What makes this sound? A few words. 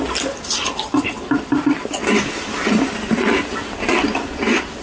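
snack sticks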